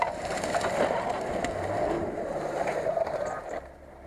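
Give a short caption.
Nissan Patrol on tractor tyres driving close past, its engine running under a loud, harsh crunching of dry grass and twigs crushed beneath the wheels.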